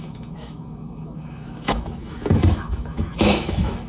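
A few sharp knocks and clicks from handling a metal spoon and plastic containers, beginning after a quiet first two seconds, with the loudest knock about three and a half seconds in.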